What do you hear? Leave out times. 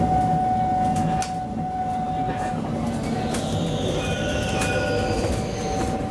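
Steady running rumble inside a moving tram, with a steady hum tone throughout.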